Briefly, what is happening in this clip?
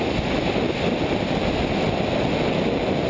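Steady rush of airflow over the microphone of an RC FPV airplane's onboard camera in flight, loud and unbroken.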